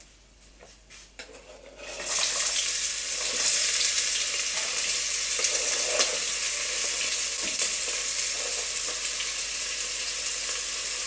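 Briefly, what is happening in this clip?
Chopped onions frying in hot oil in a pot.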